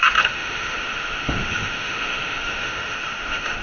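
White water rushing steadily around a kayak running a rapid, with a quick run of sharp, loud splashes right at the start and a softer thud about one and a half seconds in.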